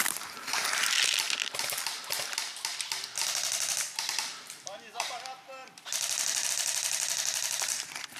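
Airsoft electric rifle firing two full-auto bursts at about fifteen shots a second: a short one about three and a half seconds in and a longer one of about two seconds a little after six seconds in.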